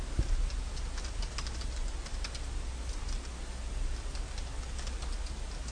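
Typing on a computer keyboard: runs of light key clicks, over a steady low hum.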